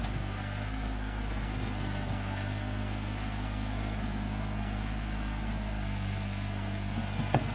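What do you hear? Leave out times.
TYM T25 compact tractor's diesel engine running steadily while the front loader pushes dirt, with a few short knocks from the bucket and loader.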